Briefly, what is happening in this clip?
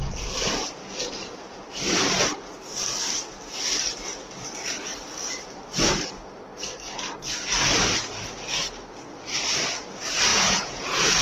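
Irregular rustling and crinkling of plastic packaging as garments are pulled out of a woven plastic sack and handled.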